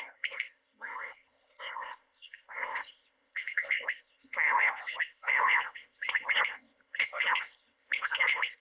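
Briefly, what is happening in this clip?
Quail calling.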